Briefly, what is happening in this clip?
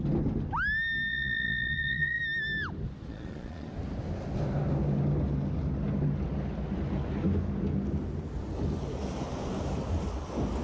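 Water coaster boat rumbling down its track.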